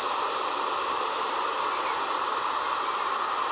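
Steady, even rushing noise of an Airbus A380's jet engines, with no distinct tones and no change in level.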